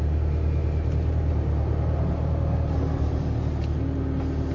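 Kato excavator's diesel engine running steadily with a low, even hum while the machine digs and moves soil.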